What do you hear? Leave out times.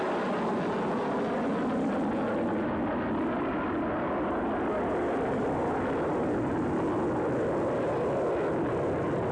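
Jet noise from a Dassault Rafale's twin M88 turbofan engines in a flying display: a loud, steady rushing that drifts slowly in pitch as the fighter passes and banks.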